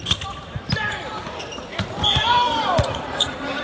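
Basketball practice on a hardwood court: a ball thuds on the floor several times. A burst of high sneaker squeaks comes a little after two seconds in, with voices in the gym behind.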